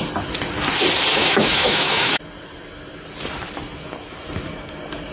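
A loud, steady hiss lasting about a second and a half that starts and stops abruptly, followed by a faint steady hum.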